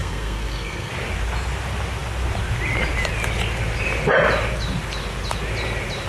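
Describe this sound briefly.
Six short animal calls: one.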